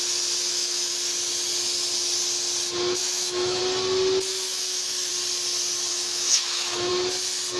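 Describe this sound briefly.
Graco HVLP paint sprayer running: a steady turbine whine under the hiss of air and paint mist from the spray gun.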